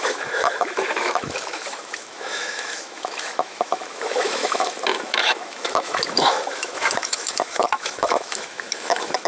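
Canoe paddling in shallow, reedy water: paddle strokes splashing, with many scattered sharp knocks and clicks of gear against the canoe.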